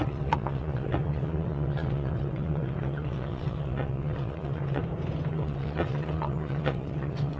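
Motorhome engine running steadily at low speed, a low even hum with scattered light clicks and rattles.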